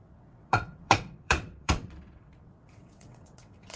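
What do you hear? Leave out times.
Close kitchen food-prep handling sounds.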